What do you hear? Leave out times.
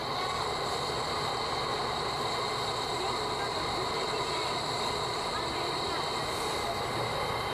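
C57 steam locomotive standing in steam, heard close beside its cab.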